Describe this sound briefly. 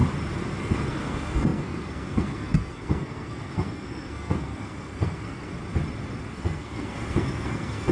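Paper honeycomb core production line running: a steady mechanical clatter from the roller machinery feeding kraft paper.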